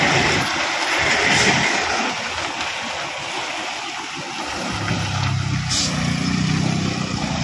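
Tata 4018 tractor-trailer's diesel engine running under load as the loaded truck drives past and pulls away around a bend, with tyre noise on the dirt road. A deeper engine rumble swells in the second half, and there are two brief hisses.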